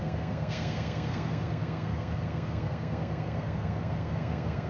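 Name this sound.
diesel locomotive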